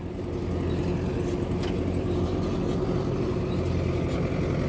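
Belarus 1025 tractor's diesel engine running steadily, driving a Welger RP 200 round baler, with the baler's pickup and chamber rattling. The baler's chamber is full, just before the bale is tied.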